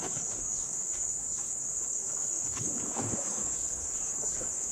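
Steady, high-pitched chorus of insects in the bush, with faint scattered clicks beneath it.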